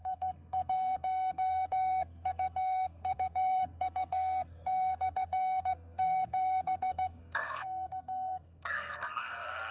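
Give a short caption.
Morse code (CW) from a Yaesu portable HF transceiver, a steady mid-pitched tone keyed on and off in dots and dashes, sent by hand on a Morse key.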